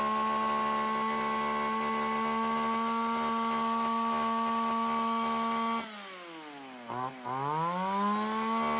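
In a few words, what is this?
chainsaw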